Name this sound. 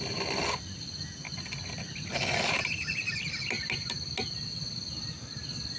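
file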